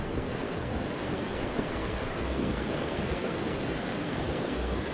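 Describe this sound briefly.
Sea waves washing against a rocky shore.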